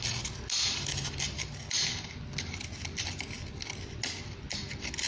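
A hand tool scraping and tapping at corrosion deposits on the cylinder walls of a water-damaged Alfa Romeo GTV engine block, in irregular scrapes and sharp clicks, with a few longer scraping strokes about one and a half seconds in and near the end.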